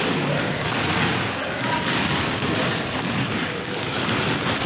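Several basketballs being dribbled at once on a hardwood gym floor, a dense run of overlapping bounces.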